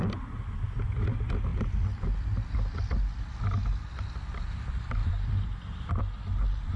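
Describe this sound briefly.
Low rumble of wind buffeting and handling noise on a camera mounted to a metal detector's shaft, with scattered knocks and rustles as the detector is swung over grass.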